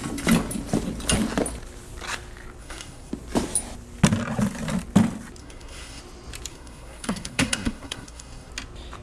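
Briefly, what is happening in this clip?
Fishing gear being handled: a plastic bucket with a wire handle and tools inside rattles and knocks against a loaded metal beach cart, with a run of sharp clicks and clanks.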